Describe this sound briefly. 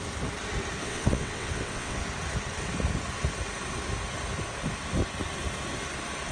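Kawasaki/CRRC C151B MRT train passing through the station without stopping.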